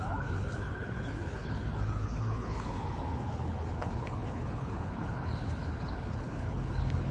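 City street noise: a steady low traffic rumble with a distant emergency-vehicle siren wailing slowly up and down over it. A single sharp click comes about four seconds in.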